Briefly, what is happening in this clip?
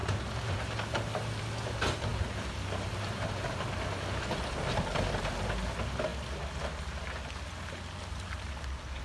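Heavy diesel earthmoving machinery running steadily with a low rumble, with scattered knocks and clanks.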